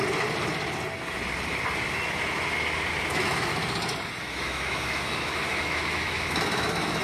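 Pezzolato wood chipper running at working speed, its engine and chipping drum making a loud, steady mechanical noise as chips blow out of the spout. The level dips briefly a few times as the load on the machine changes.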